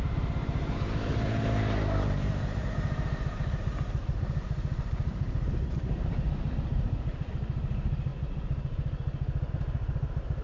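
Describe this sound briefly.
Motorbike engine running under way, with a steady low rumble.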